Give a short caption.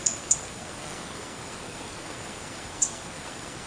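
Short, very high-pitched chirps from an unseen small animal, singly or in quick runs of two to five, over a faint steady hiss.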